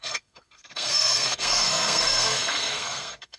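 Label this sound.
cordless drill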